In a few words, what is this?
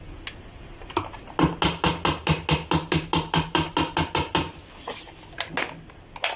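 hand mixer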